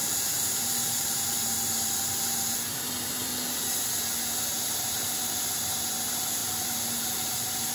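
Home-built belt grinder driven by a 750 W single-phase pool-pump motor, its abrasive belt grinding steel under load: a steady hiss with a faint low hum, easing slightly about two and a half seconds in.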